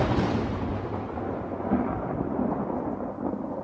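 Film-soundtrack thunder: a thunderclap breaks just before, and its loud rolling rumble carries on and slowly fades, with a slight swell about halfway through.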